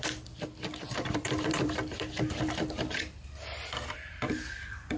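A screwdriver prying and scraping at the lid seam and keyhole plate of a steel Sentry home safe: a rapid run of metallic clicks and scrapes for about three seconds, then a few quieter knocks.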